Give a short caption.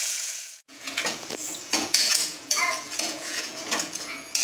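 Raw chicken pieces hitting hot sesame oil in a pressure cooker.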